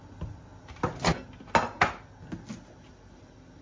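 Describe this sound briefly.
Kitchen handling sounds.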